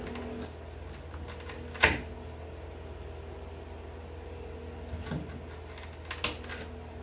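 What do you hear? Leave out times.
End-cutting nippers gripping and working nails out of a wooden chair frame: scattered sharp clicks and snaps of metal on wood and nail.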